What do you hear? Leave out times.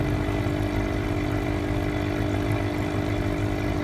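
Small aquarium pump running with a steady electric hum as it aerates a goldfish bowl.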